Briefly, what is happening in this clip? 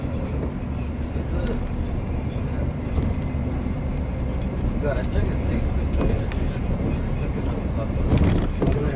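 Coach bus heard from inside the passenger cabin while driving.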